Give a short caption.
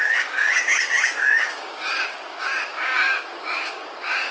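Grey butcherbird calling from a treetop.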